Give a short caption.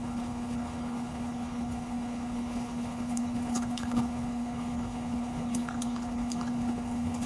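Steady electrical buzz of a transformer soldering gun switched on and heating, with a few sharp clicks.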